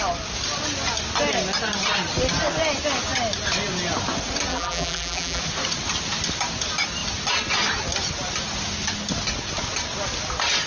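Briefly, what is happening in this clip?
Egg fried rice sizzling on a large flat griddle as a metal spatula stirs, scrapes and spreads it, with frequent sharp scrapes and clicks of metal on the cooking surface.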